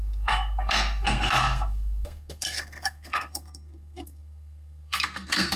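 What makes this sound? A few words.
spray gun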